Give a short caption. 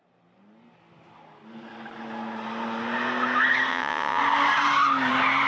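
A BMW coupe's engine running hard while its tyres squeal in a long slide, the squeal building until it is loud.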